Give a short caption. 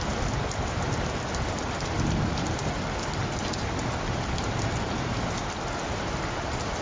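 Steady rain falling, an even hiss of drops that holds at one level throughout.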